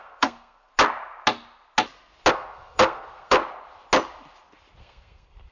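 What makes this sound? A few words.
hammer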